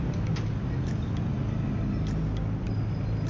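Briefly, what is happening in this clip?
Steady low rumble of road traffic, with scattered light metallic clicks and clinks of a ladle and lid on an aluminium taho container.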